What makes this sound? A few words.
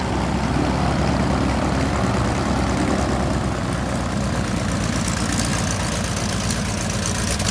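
aircraft engine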